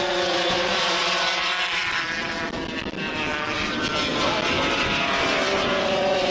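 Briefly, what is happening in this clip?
Classic racing motorcycles running hard at high revs past the track, the engine note falling and rising as they pass and change gear.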